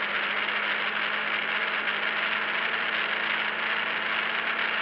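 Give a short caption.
Multicopter drone's electric motors and propellers whirring steadily, heard close from the onboard camera.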